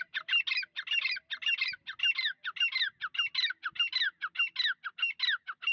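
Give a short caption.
Grey francolin calling.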